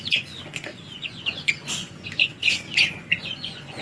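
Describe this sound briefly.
A group of young poultry peeping and chirping: many short, high calls in quick succession, coming in two busy spells.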